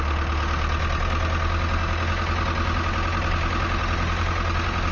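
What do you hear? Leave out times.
Farm tractor's diesel engine running steadily, with a steady high whine over it.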